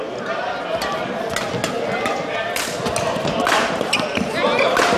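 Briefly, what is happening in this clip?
Badminton rally.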